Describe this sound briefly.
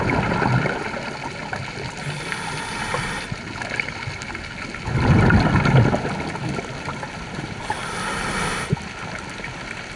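Muffled underwater sound picked up by a submerged camera.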